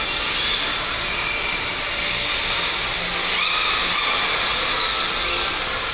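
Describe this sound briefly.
Radio-controlled drift cars' electric motors whining in short high revs, rising and falling, several overlapping, over a steady background hum.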